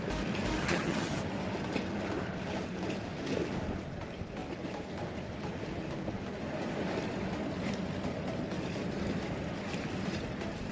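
Strong sea wind blowing across the microphone, a steady rushing noise, with the sea washing around the pier below.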